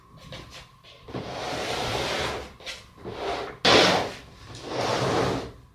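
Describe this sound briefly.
Household cleaning noises: a couple of sharp knocks, and repeated rustling swishes of a large fabric sheet being handled over a sofa.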